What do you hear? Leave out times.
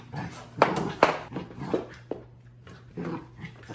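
A puppy growling as it plays, with the broom's handle and head knocking and scraping on the wooden floor and rug as it is dragged and tugged about.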